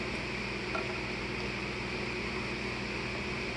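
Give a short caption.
Steady hiss and hum of room noise, with a few light taps as a kitten's head knocks about inside a plastic cup.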